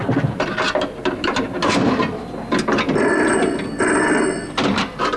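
A run of clicks and knocks, then a telephone bell ringing twice in quick succession, each ring under a second long.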